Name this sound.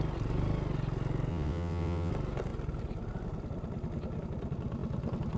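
scooter engine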